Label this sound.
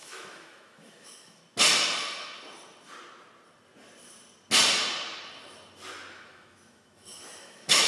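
barbell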